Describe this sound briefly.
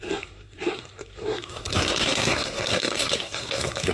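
Someone biting and chewing crunchy Lay's paprika potato chips dipped in mayonnaise.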